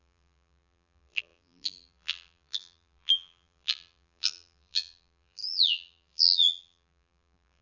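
Male red-winged blackbird giving ten different alert calls one after another, about half a second apart: eight short, sharp chuck-like notes, then two longer whistled calls that fall in pitch.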